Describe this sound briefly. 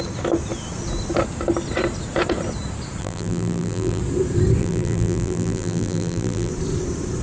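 Knife cutting asparagus stalks on a wooden cutting board.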